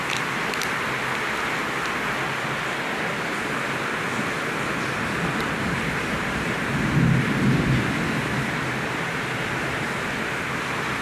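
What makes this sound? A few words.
background noise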